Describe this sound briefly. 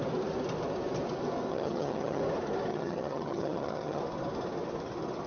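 Ride-on miniature railway train running along the track, heard from aboard: a loud, steady rattle and clatter of wheels on the small-gauge rails.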